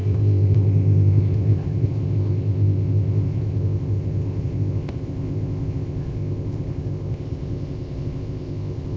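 Steady cabin drone of an airliner taxiing: jet engines and cabin air making a strong low hum that holds level throughout.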